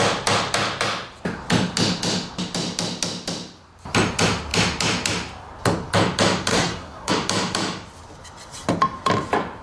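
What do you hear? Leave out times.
Claw hammer driving nails part-way into a wooden board, in quick runs of sharp blows with short pauses between the runs.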